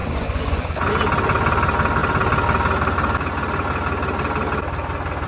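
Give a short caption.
Tractor diesel engines running, mostly a steady idle-like hum.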